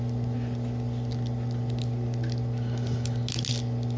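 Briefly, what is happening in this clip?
A steady low hum runs throughout.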